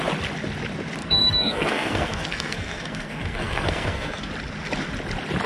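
Water splashing and lapping around a kayak on the water. A short high steady beep sounds about a second in.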